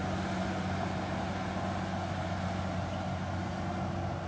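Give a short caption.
Shantui SD13 crawler bulldozer's diesel engine running steadily under load as it pushes soil.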